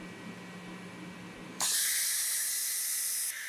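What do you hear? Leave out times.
CNC drilling machine's automatic tool change at a rack-style tool holder. A steady machine hum runs first.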